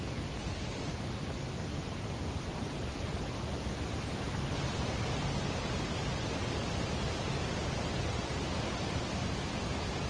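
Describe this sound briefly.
Flood-swollen creek and waterfall rushing: a steady noise of fast, muddy white water that slowly grows louder.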